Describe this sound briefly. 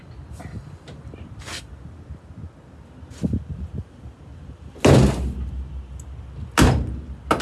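Steel cab door of a 1948 Ford F1 pickup being swung shut against its frame: four loud, irregularly spaced thunks, with lighter knocks and latch clicks between. The door is being test-closed while its hinges are adjusted, because it sits out of line with the cab.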